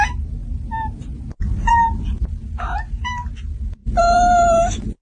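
Cat meowing repeatedly: about six short meows, then one longer, steady meow about three and a half seconds in.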